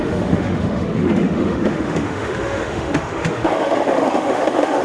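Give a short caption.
A small open rail vehicle running along the track: a steady rumble of the ride and wind.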